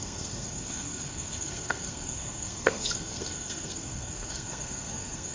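Steady high-pitched trill of insects such as crickets, pulsing faintly and evenly, with a few short soft knocks about one and a half and two and a half seconds in.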